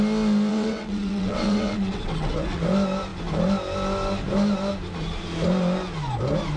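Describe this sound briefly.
Lada VFTS race car's fully forged 1.6-litre four-cylinder engine, heard from inside the stripped cockpit, revving hard up and down repeatedly while lapping a track. Brief breaks in the note.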